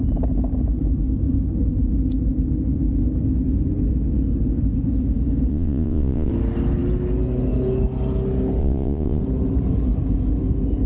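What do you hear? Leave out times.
Street traffic: a steady low rumble.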